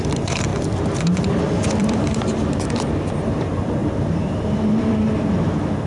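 A distant engine running steadily, its pitch rising and falling a few times, with a few light clicks in the first half.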